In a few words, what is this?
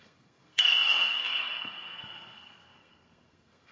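baseball bat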